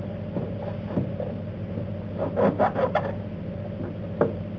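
Rubbing, scraping and clicking of a rubber degas hose being worked off its fitting on the coolant reservoir by gloved hands: a cluster of scrapes about halfway through and one click near the end, over a steady low hum.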